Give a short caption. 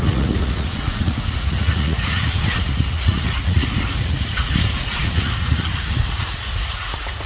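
Skis sliding and scraping over packed snow during a descent, with wind buffeting the microphone as a steady low rumble.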